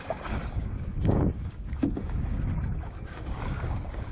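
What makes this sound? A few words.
water splashing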